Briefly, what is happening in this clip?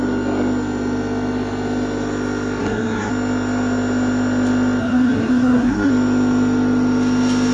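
SPRINGER industrial electric motor running at a steady speed on a test after repair, a steady hum-whine made of several fixed tones.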